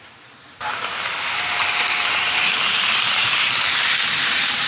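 HO-scale model freight train of Walthers flat cars on newly fitted steel wheels rolling past close by on metal track: a steady rushing hiss of wheels on rail that starts suddenly about a second in and holds, with a faint steady tone underneath. It is running nice and smooth.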